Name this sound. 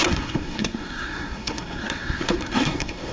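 RC car parts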